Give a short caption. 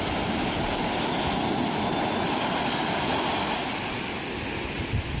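Small waves breaking and washing up a sandy beach in a steady surf wash.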